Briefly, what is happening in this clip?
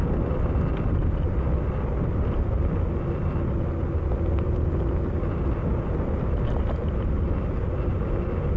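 Steady low rumble of wind buffeting the microphone and tyres rolling on the road during a ride.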